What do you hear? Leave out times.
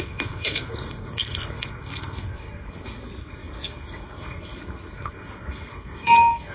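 Duck eggs cracked against the rim of a stainless steel bowl.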